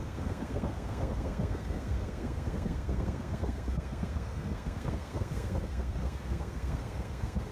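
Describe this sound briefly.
Wind buffeting the microphone on a moving boat, with sea water rushing and splashing alongside over a steady low rumble.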